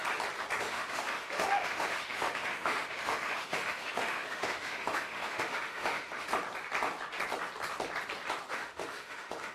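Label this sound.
audience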